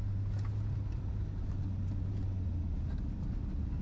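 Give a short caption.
Subaru Forester SJG's turbocharged flat-four engine running hard.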